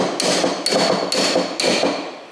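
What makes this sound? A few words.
impact wrench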